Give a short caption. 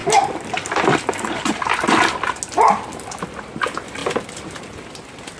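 Capuchin monkeys splashing and sloshing in a plastic tub of soapy water.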